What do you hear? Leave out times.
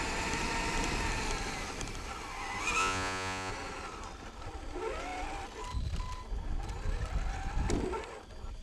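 Traxxas X-Maxx RC monster truck driving, its brushless electric motor whining in pitch that rises and falls with the throttle over a rumble from the drivetrain and tyres on rough ground.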